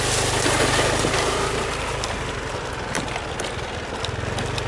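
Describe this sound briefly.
A motorbike engine idles with an even low pulse.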